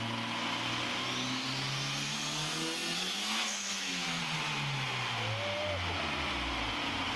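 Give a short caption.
Turbocharged LS-VTEC four-cylinder of an Acura Integra running on a chassis dyno, its revs dropping and climbing again several times rather than in one steady sweep, over a constant hiss.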